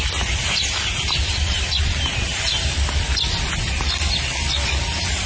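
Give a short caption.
Outdoor paddy-field ambience: small birds chirping in short, repeated notes over a steady high-pitched whine and a continuous low rumble.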